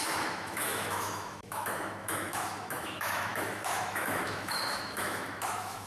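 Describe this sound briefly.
Table tennis ball being played: a quick, irregular series of sharp clicks as the ball strikes the rubber bats and bounces on the table, some with a short high ping.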